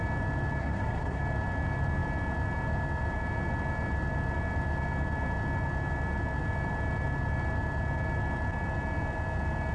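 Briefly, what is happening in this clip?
Helicopter turbine engine and rotor noise, steady and unbroken: a continuous low rumble with a constant high whine over it.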